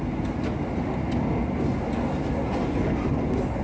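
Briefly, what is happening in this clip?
Argo Cheribon passenger train running, a steady rumble from the wheels and running gear with scattered clicks as the wheels pass over rail joints.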